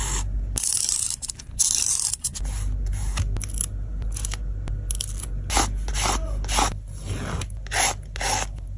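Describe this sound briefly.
Close-up journaling sounds of sticker paper being handled: short scratchy strokes as stickers are peeled, rubbed down and cut with a pen-style craft knife along a ruler, with paper rustling in between.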